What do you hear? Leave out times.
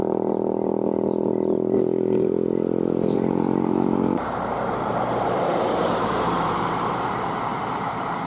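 Motor vehicles on a road. An ambulance's engine fades as it drives away.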